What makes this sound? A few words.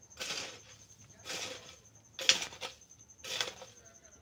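hoe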